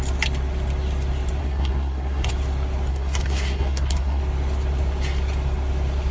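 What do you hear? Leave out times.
Steady low hum of a vehicle idling, heard inside the cabin, with scattered light clicks and rustles of a food carton being handled.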